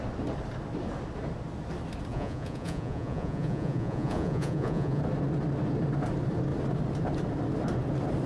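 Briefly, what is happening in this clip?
Limited express Yakumo train running at speed, heard from inside the carriage: a steady rumble with the wheels clicking over rail joints.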